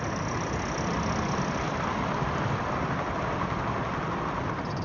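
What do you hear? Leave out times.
Gauge 1 model train running past on the track.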